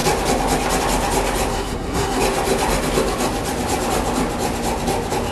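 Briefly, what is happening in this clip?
Fresh ginger root being grated on a handheld flat grater: a quick, steady run of rasping strokes.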